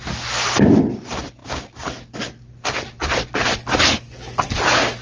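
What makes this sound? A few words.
broom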